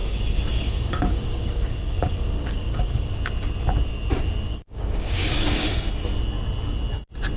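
Banana chunks broken off by hand and dropped into a glass measuring cup: a few light taps and clinks on the glass, with a brief rustle about four and a half seconds in.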